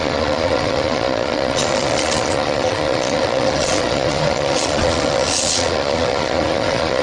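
A steady hum, with a few faint, brief rustles from artificial flower stems being handled and pushed into an arrangement. The clearest rustle comes a little before five and a half seconds in.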